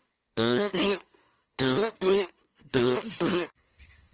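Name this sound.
animal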